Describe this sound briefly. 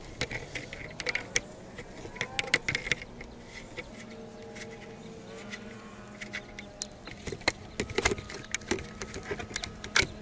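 Pliers and small metal lock parts clicking and tapping as a broken thumb lock is worked out of a camper's exterior compartment door: a run of sharp, irregular metallic clicks.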